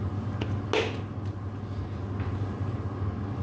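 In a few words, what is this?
plastic bottle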